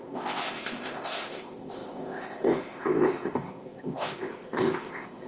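Pliers turning a threaded bolt tight into a plastic bottle cap: scattered clicks and knocks of metal on plastic with light rustling of the bottle, the sharpest knocks about two and a half and four and a half seconds in.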